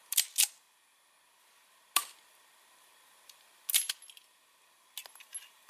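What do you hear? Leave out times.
A string of sharp, separate metallic clicks and clacks, a dozen or so spread out, from a handgun being handled and worked.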